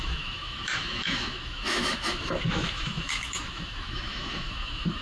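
A dog shifting about on a blanket-covered couch: faint scattered clicks and soft rustles, with two sharper clicks about a second in and a cluster of small clicks a little later.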